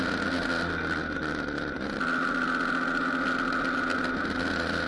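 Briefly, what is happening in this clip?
Small two-stroke moped engine running on the move, heard from a camera on a moving moped.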